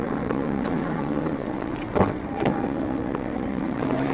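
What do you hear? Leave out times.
Driver's door of a 2021 Honda Civic hatchback being opened with a couple of clicks.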